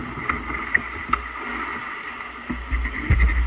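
Water lapping and splashing against a kayak's bow as it moves along a river, with a few small splashes. A low rumble swells near the end.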